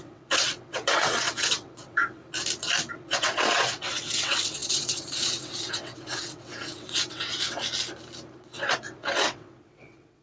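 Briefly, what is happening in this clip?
Electric arc welding on a steel beam.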